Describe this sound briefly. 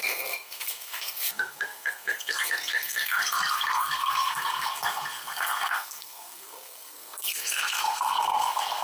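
White wine glugging from a bottle into stemmed wine glasses in two pours.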